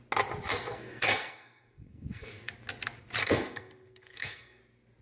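Metallic clicks and clacks from handling a LaRue 5.56 AR-15 while an IMI Defense magazine is seated and the bolt is worked. It is a string of sharp separate clacks, the loudest about a second in, then a few lighter clicks and two more heavy clacks later on.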